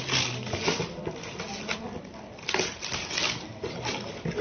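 Shiny gift-wrapping paper crinkling and rustling in short, irregular spells as it is pulled open and off a boxed present.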